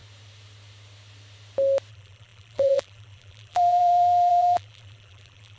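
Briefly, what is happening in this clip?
Interval timer countdown.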